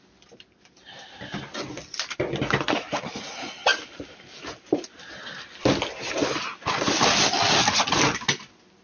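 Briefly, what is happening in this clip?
Plastic-wrapped, rolled-up diamond painting canvas rustling and crinkling as it is handled. There are two spells of rustling and a few sharp knocks in between.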